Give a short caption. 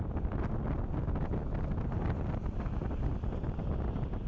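Wind buffeting the microphone at the open window of a moving vehicle, over the steady low rumble of the vehicle driving along a concrete road.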